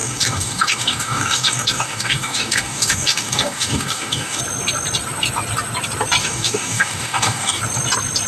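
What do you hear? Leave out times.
Piglets eating dry feed off a concrete floor: a faint, irregular run of small crunching clicks from their chewing and snouts.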